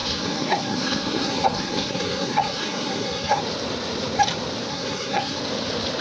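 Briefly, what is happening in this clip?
Old Ruston Hornsby diesel engine running its tubewell pump by belt.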